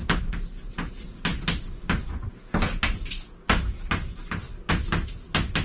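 A pen or marker tapping and knocking against the writing surface while writing, an irregular run of sharp taps about three to four a second.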